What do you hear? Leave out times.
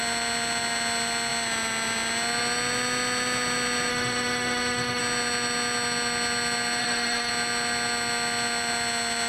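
Tek Sumo foam flying wing's electric motor and propeller in flight, heard from on board as a steady, loud whine.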